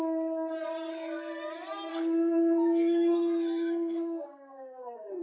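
Rottweiler howling: one long, steady held note that slides down in pitch near the end and fades out.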